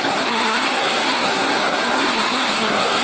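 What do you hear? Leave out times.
Hay-unloading machinery running steadily, an even rushing noise over a constant low hum. A few short sharp knocks break through.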